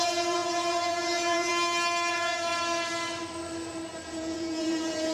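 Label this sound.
train horn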